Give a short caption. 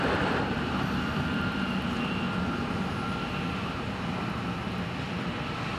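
Running noise inside an N700-series Shinkansen motor car at speed.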